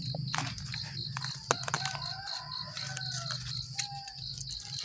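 Crickets or other insects trilling steadily with a fast pulsing rhythm, with a few faint clicks as garden plants are handled.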